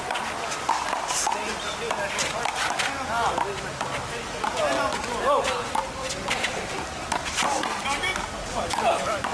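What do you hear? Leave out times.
A one-wall handball rally: irregular sharp smacks of a hand striking the small blue rubber ball and the ball hitting the concrete wall and court. Voices talk and call out throughout.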